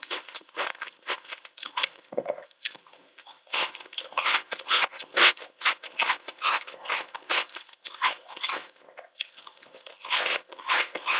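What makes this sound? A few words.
chewing melon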